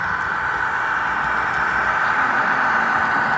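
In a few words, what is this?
model train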